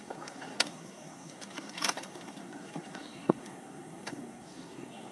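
Small splashes and knocks of hands and arms feeling about in shallow creek water under a log and brush pile. There are a few sharp clicks, and the loudest is a single brief knock about three and a half seconds in, over faint chirping in the background.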